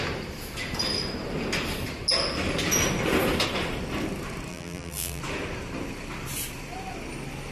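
Diesel engines of large intercity buses running, with several short hisses of air from their air brakes.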